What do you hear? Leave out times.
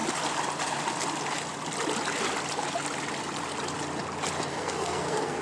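Lake water lapping and trickling among shoreline rocks, a steady wash, with small splashes from a swimmer kicking.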